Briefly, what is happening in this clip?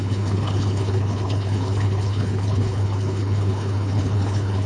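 Chicken curry bubbling in a large pot over a gas flame turned up high, with a wooden spoon stirring through the chicken and a few faint ticks, over a steady low hum.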